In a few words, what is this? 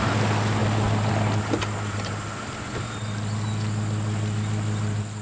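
engine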